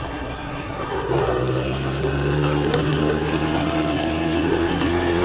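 Yamaha YZF 1000cc inline-four motorcycle engine heard from the bike itself, accelerating. About a second in, the engine note steps up as the throttle opens, then climbs slowly and steadily in pitch, over wind and road noise.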